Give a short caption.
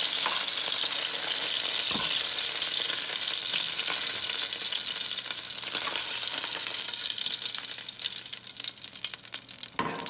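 Chicken tenders sizzling in hot oil in a nonstick pan.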